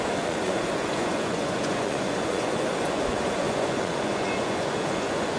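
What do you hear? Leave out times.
Fast-flowing river current, a steady rush of water.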